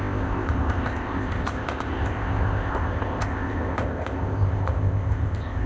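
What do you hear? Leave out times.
Scattered small clicks and taps of hands fitting the SATA cable and 2.5-inch drive holder inside an open laptop chassis, over a steady low hum.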